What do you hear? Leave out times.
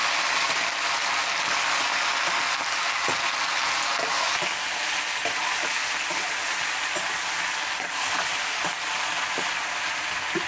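Food frying in hot oil in a cooking pan: a loud, steady sizzle with scattered clicks and scrapes of stirring.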